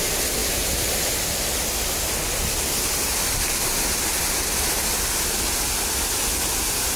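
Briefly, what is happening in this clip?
Fountain water jets spraying and splashing: a steady, even hiss that slowly gets a little quieter.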